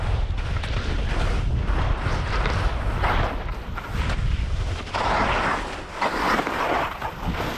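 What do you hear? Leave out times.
Wind buffeting the camera's microphone at skiing speed, with skis hissing and scraping over snow in swells that come and go with the turns.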